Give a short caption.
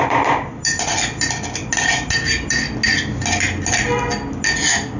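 A metal spoon scraping and clinking against a small mortar and a plastic mixing bowl while chopped citrus fruit and herbs are scraped out and stirred.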